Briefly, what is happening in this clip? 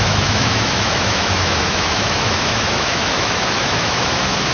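Steady hiss of heavy rain.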